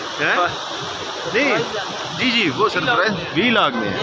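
Men's voices in short bursts of talk over a steady rush of running water from a mountain stream.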